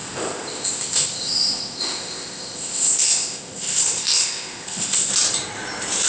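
A knife slicing chunks off a raw mango held in the hand over a steel tumbler: five or so sharp, crisp cuts about a second apart.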